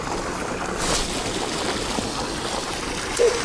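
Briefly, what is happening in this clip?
Steady trickling of running water, with a few short faint blips, some coming in pairs, and one sharp click.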